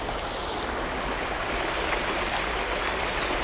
Vallée de la Pétrusse, Luxemburg - walking along the canal
walking along a canal in Vallée de la Pétrusse, the valley within the city
(Olympus LS5, Primo EM172)
Luxemburg City, Luxembourg, 5 July, 20:45